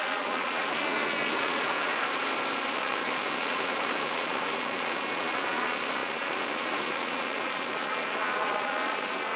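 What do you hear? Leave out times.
Multirotor drone's motors and propellers buzzing, heard up close from its own onboard camera. The pitch wavers up and down as the throttle changes while it hovers.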